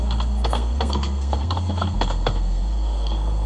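Computer keyboard typing: a quick, uneven run of keystrokes, about four a second, over a steady low hum.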